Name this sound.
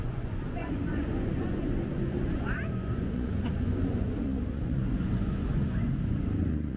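road traffic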